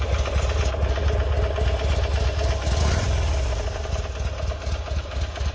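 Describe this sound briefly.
2003 Buell Lightning XB9S's air-cooled 984 cc V-twin idling steadily.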